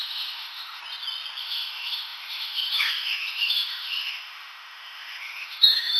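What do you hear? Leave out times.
High, twittering bird-like chirps and trills, coming and going in short spells.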